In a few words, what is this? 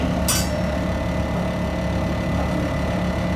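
motor hum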